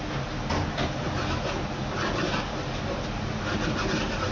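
Kitchen knife cutting through a fresh salmon on a wooden cutting board: one sharp knock of the blade on the board a little under a second in, then quieter scraping and small taps. The knife has gone a bit dull.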